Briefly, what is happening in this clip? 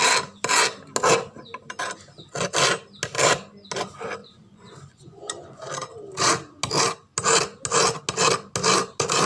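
Flat hand file rasping across the edge of a small rusty steel knife blade, stroke after stroke.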